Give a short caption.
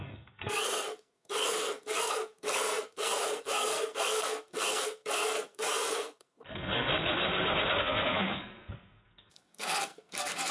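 Corded power drill driving a 64 mm holesaw through a softwood board, its motor running under load while the saw teeth cut a ring. It comes in several stretches.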